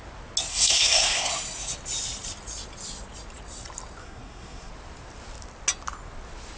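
Metal camping cookware clinking and rattling as it is handled: a loud rattle about half a second in, then a few light clicks.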